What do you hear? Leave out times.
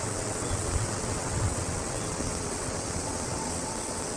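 Summer insects buzzing in one high, steady, unbroken drone, over a low hum, with a few faint short chirps.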